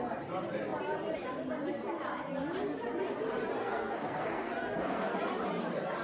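Many voices chattering at once in a large room: schoolchildren talking over one another, with no single voice standing out.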